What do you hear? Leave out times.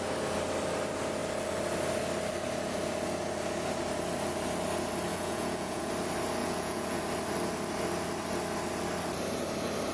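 The Rotax 912 four-cylinder engine and propeller of a Flight Design CTSW light aircraft, droning steadily in level flight as heard inside the cockpit.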